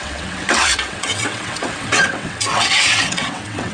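Slotted spatula stirring and scraping spiced mutton and onions around a pot, the meat sizzling as it fries. Several quick scraping strokes, the loudest about three seconds in.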